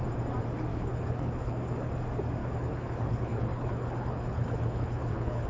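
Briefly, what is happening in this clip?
City street ambience: a steady low hum of traffic under a constant wash of outdoor noise.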